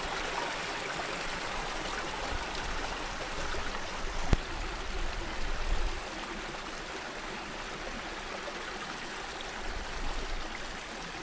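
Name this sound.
stream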